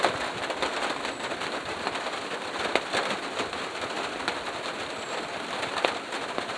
Horní Orlice, Červená Voda, Česká republika - rain